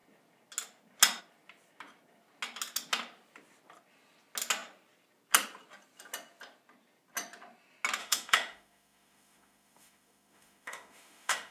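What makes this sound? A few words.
wrench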